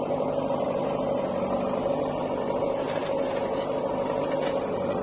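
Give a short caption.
JCB 3DX backhoe loader's diesel engine running at a steady speed while its backhoe arm works.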